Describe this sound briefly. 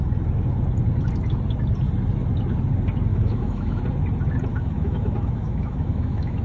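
Small boat under motor through floodwater: a steady motor hum under the wash of water rushing along the hull.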